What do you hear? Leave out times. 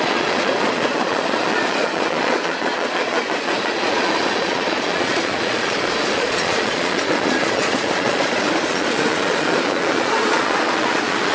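Freight train of tank cars and covered hoppers rolling past, the steel wheels clicking and clattering rhythmically on the rails.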